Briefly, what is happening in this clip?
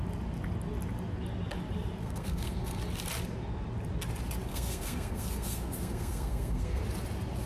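Steady low rumble of a car heard from inside the cabin, with bursts of crackling and rustling as a takeout burger is handled and eaten.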